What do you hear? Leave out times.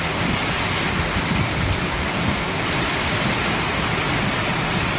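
Heavy monsoon rain and wind hissing steadily around a moving car.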